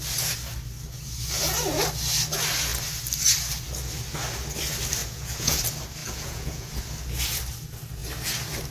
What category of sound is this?
Sound effects > Human sounds and actions